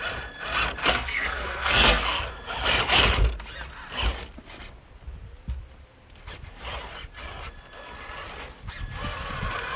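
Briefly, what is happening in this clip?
Traxxas TRX-4 RC crawler's electric motor and geared drivetrain whining as it crawls over a log, its tyres scraping and knocking on bark and snow.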